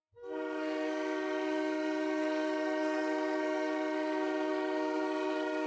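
Tucson Roadrunners' hockey goal horn sounding one long steady blast, a chord of several held tones that starts about half a second in, heard with added reverb.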